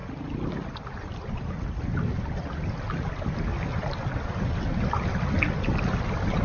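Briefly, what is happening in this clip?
Shallow river rushing over rocks, with wind on the microphone.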